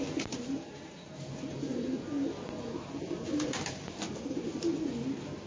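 A flock of red domestic pigeons cooing, many low coos overlapping without pause. A sharp click sounds about half a second in, and a few lighter ticks come a little past the middle.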